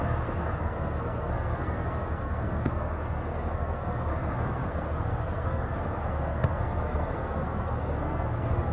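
Steady low diesel rumble from a passing general cargo coaster, with a broad rushing layer over it and one short click about six seconds in.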